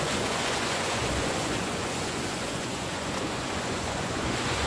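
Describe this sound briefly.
Small sea waves washing up onto a sandy beach.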